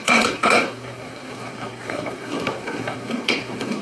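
Metal clicks and ticks of a hand screwdriver tightening the cover screws on a Chamberlain garage door opener's sheet-metal chassis: three sharp clicks in the first second, then faint, irregular ticking.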